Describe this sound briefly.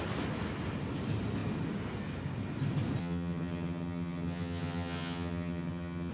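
Double-stack container train's well cars rolling past close by: a steady rumble and clickety-clack of steel wheels on rail.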